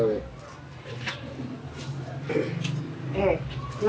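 A voice trails off, then faint outdoor background with a bird cooing softly a couple of times in the second half.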